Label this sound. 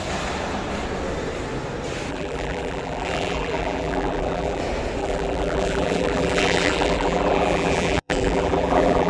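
room ambience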